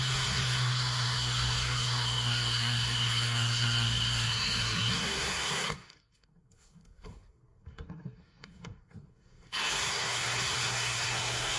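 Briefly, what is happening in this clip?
A power drill driving a Hettich multi-spindle hinge-boring jig, boring 35 mm cup hinge and screw holes into a wooden cabinet door. It runs in three bursts.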